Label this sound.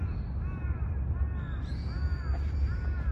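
crow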